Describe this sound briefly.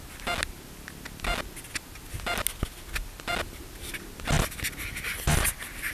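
Irregular rustling, rubbing and knocking of clothing and a hand against a body-worn action camera's microphone as the camera is jostled and tipped over.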